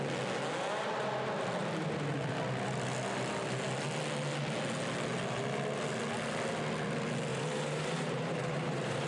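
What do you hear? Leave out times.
Many compact demolition-derby cars' engines running and revving together, their pitches rising and falling as the cars drive and ram one another.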